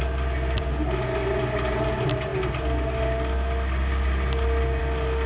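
Skid steer loader's engine running steadily, a low drone with a steady whine above it, heard from inside the open cage cab while the machine is operated.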